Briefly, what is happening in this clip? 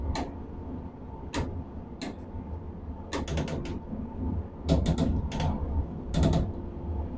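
Steel plant machinery around a molten-steel ladle: a steady low industrial rumble with a faint steady whine, broken by irregular sharp metallic clicks and knocks, some in quick clusters.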